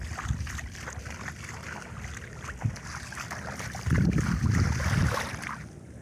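Splashing and sloshing through shallow floodwater and mud, with a few louder low thumps about four seconds in.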